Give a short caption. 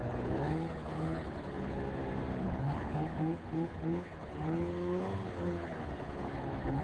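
Arctic Cat snowmobile engine under way through deep powder.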